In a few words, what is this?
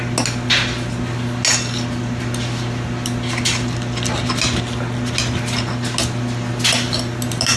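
cutlery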